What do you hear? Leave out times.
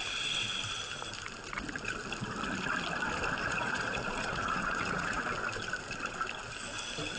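Scuba regulator breathing heard underwater.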